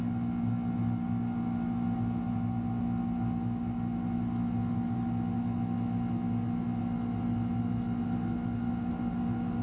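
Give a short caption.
Boeing 767-300's turbofan engines at climb power, heard inside the passenger cabin over the wing: a steady drone and rumble with several held hums that does not change.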